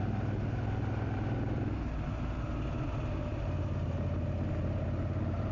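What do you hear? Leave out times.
Moto Guzzi V7 III Racer's air-cooled transverse V-twin running on the move. The engine note steps down and climbs again a few times as the revs change, over a steady rush of road and wind noise.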